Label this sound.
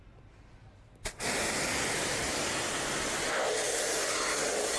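pressure washer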